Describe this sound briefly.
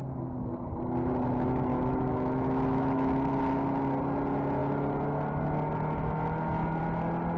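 Toyota Celica race car's 5S-FE four-cylinder engine heard from inside the cockpit, under hard throttle.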